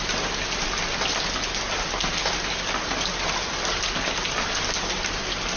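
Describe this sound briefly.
Steady rain, an even hiss dotted with many separate drop ticks, holding at the same strength throughout.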